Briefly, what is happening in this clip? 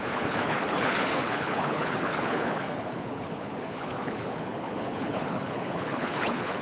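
Sea washing at the shore, a steady hiss of water with several louder surges as waves come in and break.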